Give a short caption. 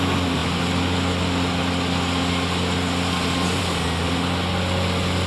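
Caterpillar 390D large crawler excavator's diesel engine running hard while digging and swinging a load, its pitch dipping and recovering at times as it works.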